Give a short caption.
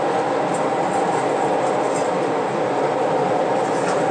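Charcoal forge fire under a forced-air blower, running with a steady even roar.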